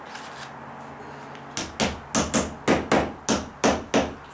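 Claw hammer tapping a metal lid down onto a paint can, a quick, even run of taps about three a second that starts about one and a half seconds in.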